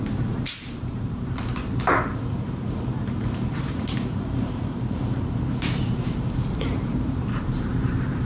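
Markers being handled: four short, sharp clicks and taps, the loudest about five and a half seconds in, over a low steady hum.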